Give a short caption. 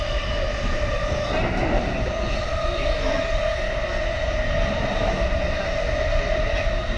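Electric commuter train running along the line, heard from inside the passenger car.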